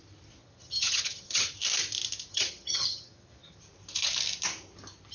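Ripe plantain skin being torn and stripped off by hand: several short ripping rasps in two clusters, with a few brief high chirps between them.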